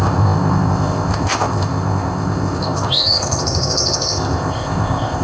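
Steady low outdoor rumble, wind on the microphone or distant traffic. A bird's short rising whistle and quick trill come about two and a half seconds in, and a single click about a second in.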